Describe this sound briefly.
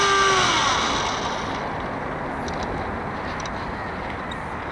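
Rush of wind and water on an RC yacht's on-board camera, with the sail winch servo whining in two short spells that bend in pitch as the motor starts and stops.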